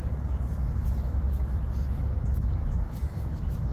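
Steady low rumble of background noise, with a few faint soft ticks.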